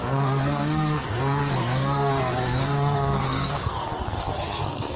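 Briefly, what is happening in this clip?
Stihl string trimmer's engine running at high speed while cutting grass, its pitch rising and dipping over and over as the head is swung through the grass.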